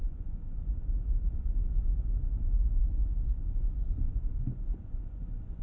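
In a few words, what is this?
car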